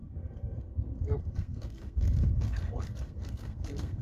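Quick, evenly spaced footsteps on dry dirt as an athlete drives forward in a resistance-band speed harness, starting about one and a half seconds in, with a low rumble of effort or wind about two seconds in.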